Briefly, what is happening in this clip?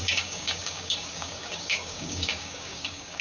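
Pieces of sweet flour-and-semolina dough deep-frying in hot oil in an iron kadhai: a soft steady sizzle with scattered sharp crackles and pops.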